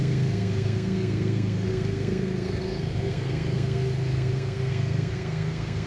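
Engines of motorbikes and tuk-tuks running steadily as they drive through a flooded street, a continuous low hum.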